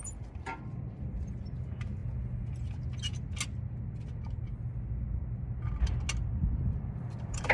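Light metallic clicks and clinks from a Honda Ridgeline's front brake caliper and pads being handled as the caliper is swung down over the pads, with a sharper clack near the end. A steady low hum runs underneath.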